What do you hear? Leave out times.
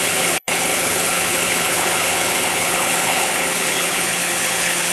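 Mori Seiki NT1000/SZM CNC turning and milling center running with a steady machine hum.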